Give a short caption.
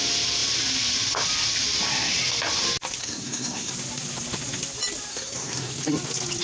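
Kitchen sounds: a steady sizzling hiss with a couple of faint knife taps on a wooden cutting board.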